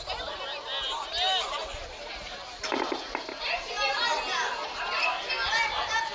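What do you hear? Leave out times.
Distant, overlapping voices of players and spectators calling out and chattering around an outdoor soccer field.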